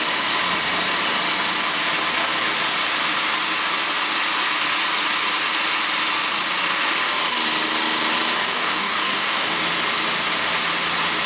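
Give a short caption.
Electric drill motor of an ER20 collet milling fixture running an end mill through aluminium bar. A steady, loud, high motor whine mixes with cutting noise, and the whine's pitch wavers down and back up a few times as the cut goes on.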